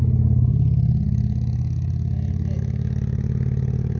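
A motor vehicle driving over the bridge, heard from underneath: a loud, steady low engine hum with a fast pulsing rumble carried through the bridge deck.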